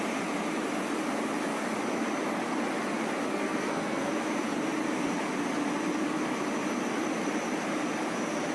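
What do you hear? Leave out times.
High-speed BOPP film coating machine running steadily: an even, unbroken mechanical noise with a thin steady high whine over it.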